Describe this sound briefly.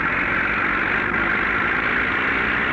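International Harvester TD-24 crawler bulldozer pushing its blade through dense scrub and timber. On an old 16mm film soundtrack it is heard as a loud, steady rushing noise of engine and crashing brush.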